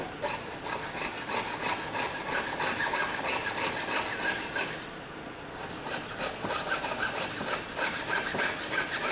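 Jeweller's saw cutting at the bench pin in quick, even back-and-forth strokes, pausing briefly about halfway through before sawing resumes.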